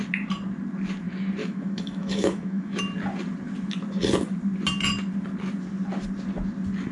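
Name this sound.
spoon and bowl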